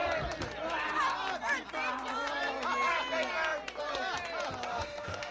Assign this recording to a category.
Sound effects > Human sounds and actions